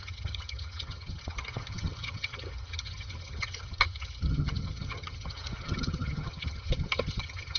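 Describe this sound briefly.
Water sloshing and gurgling against a small boat.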